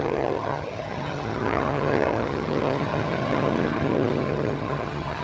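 Eurofighter Typhoon fighter jet in its display flight: loud, steady jet engine noise that grows a little louder about one and a half seconds in.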